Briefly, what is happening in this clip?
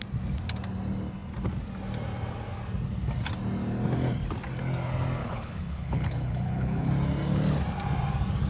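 2014 Audi RS7's twin-turbo V8, heard from inside the cabin, pulling and easing off as the car is driven at speed, its pitch rising and falling with the throttle. A few sharp clicks cut through it.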